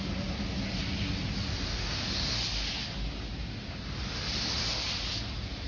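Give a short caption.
Freight train of covered hopper cars rolling past: a steady rumble of wheels on rail.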